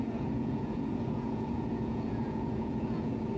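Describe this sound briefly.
Running noise inside an SMRT C651 metro car travelling at steady speed: a constant rumble of wheels on rail with a steady hum, and a few faint clicks.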